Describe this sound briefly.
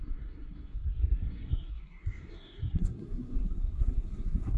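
Sheep bleating now and then over the sound of footsteps on grass.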